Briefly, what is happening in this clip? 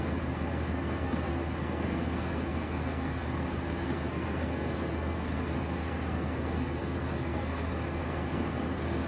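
Cummins ISC inline-six diesel of a 1999 NovaBus RTS transit bus running steadily, heard from inside the passenger cabin, with a deep hum and no revving.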